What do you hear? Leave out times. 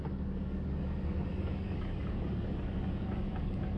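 Diesel engine of a Volvo EC220DL hydraulic excavator running steadily, heard from inside its cab; the engine note shifts slightly a few times.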